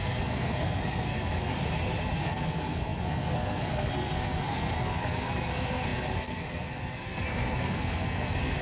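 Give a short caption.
Covered hopper cars of a CSX freight train rolling past: a loud, steady rumble of steel wheels on the rails.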